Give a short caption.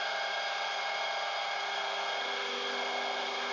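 Cincinnati milling machine running steadily, its angled cutter milling a tooth of a ratchet wheel under flood coolant.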